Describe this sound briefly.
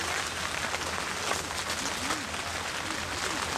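Steady rain pattering on tent fabric close by, with a few sharp taps.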